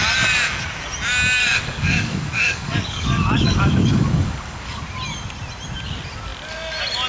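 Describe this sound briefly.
Birds calling repeatedly in short, rising-and-falling calls, with wind rumbling on the microphone in gusts.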